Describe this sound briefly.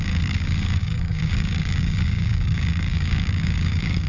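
Piper PA-28 Warrior III's 160 hp Lycoming O-320 flat-four engine and propeller running steadily at low taxi power, heard inside the cabin as a deep, even drone.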